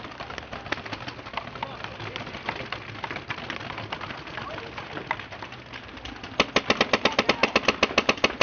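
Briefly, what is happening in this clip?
Paintball markers firing in rapid bursts of shots with short pauses between them.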